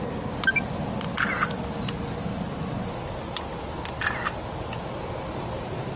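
Camera shutter clicking several times at uneven intervals over a faint steady hiss, as photographs are taken into a mausoleum vault.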